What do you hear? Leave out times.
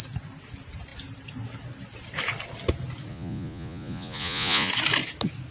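A steady, high-pitched insect chorus, like crickets trilling, runs without a break.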